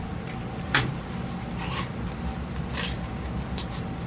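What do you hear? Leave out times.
Scissors snipping through paper in short, scattered cuts while trimming closely around a printed cut-out.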